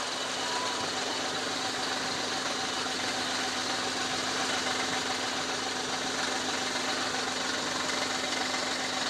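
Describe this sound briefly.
A water well drilling rig's engine running steadily, with water gushing and splashing out of the borehole around the blue casing pipe.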